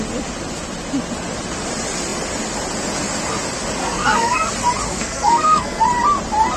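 Small waves washing steadily onto a sandy beach. From about halfway on, a run of short high calls, each a quick rise and fall in pitch, about two a second.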